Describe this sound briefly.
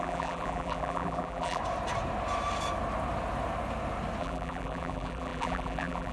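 Motor grader's diesel engine running steadily as the machine moves slowly over a wet dirt road.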